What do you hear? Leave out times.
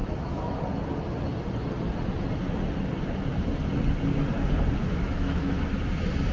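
Steady low hum of city traffic, vehicle engines running.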